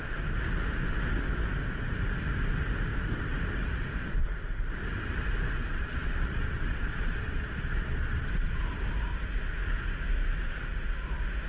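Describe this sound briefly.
Downhill longboard at speed on asphalt: a steady rush of wind over the action-camera microphone mixed with the roar of urethane wheels rolling on the road.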